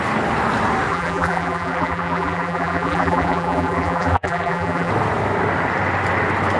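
Steady road noise of traffic on the highway bridge alongside, a continuous rushing with a low hum. The sound cuts out for an instant about four and a half seconds in.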